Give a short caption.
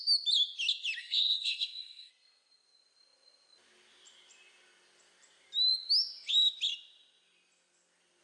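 Male oriental magpie-robin singing.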